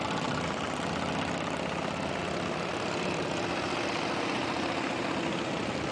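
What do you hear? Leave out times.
A long line of motorcycles riding past one after another at road speed, their engines running steadily, each bike's engine note rising and falling in pitch as it goes by.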